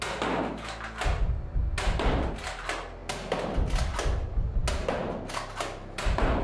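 Nerf N-Strike Elite Disruptor blaster being primed and fired again and again: a quick, uneven string of sharp plastic clacks and pops, with darts knocking against the target board.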